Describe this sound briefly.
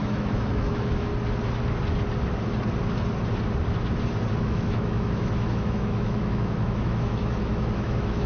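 John Deere 70 Series STS combine running steadily under harvest load, its engine and threshing machinery giving a continuous low hum.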